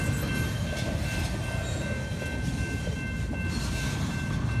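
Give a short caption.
Double-stack intermodal freight train's well cars rolling past: a steady rumble of wheels on rail, with the clatter of wheels crossing rail joints.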